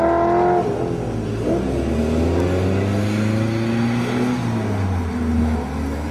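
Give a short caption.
Holden VT SS Commodore's V8 accelerating and backing off again and again, its engine note rising and falling in several surges.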